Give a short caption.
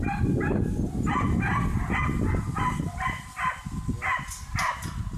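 Puppies yipping and whining in short, rapid calls.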